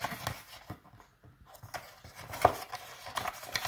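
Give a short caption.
Hands handling cardboard knife packaging and the knives' cardboard blade sleeves: intermittent scraping and rustling, with a few sharp knocks.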